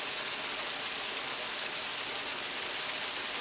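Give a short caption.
Artificial waterfall: a thin column of water falls into a shallow pool and splashes steadily, a constant, even rush of water.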